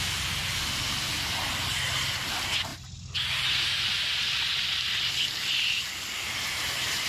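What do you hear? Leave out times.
Water from a garden hose pistol-grip nozzle spraying onto an air conditioner's condenser coil fins as the coil is rinsed after cleaning: a steady hissing spray.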